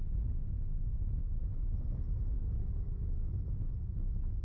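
Loud, steady low rumble of a vehicle driving on a rough road freshly laid with crushed stone.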